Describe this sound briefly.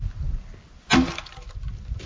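Hatchet chopping and hewing wood.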